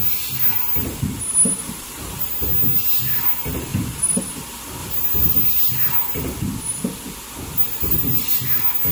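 Richpeace II foldable mask production line running: continuous mechanical clatter, with a thin high whine and a hiss that come and go in a regular cycle about every three seconds.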